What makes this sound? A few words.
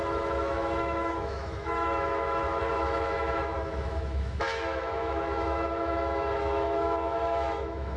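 train horn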